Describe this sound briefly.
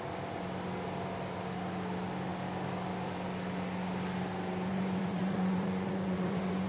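Steady low mechanical hum of running machinery.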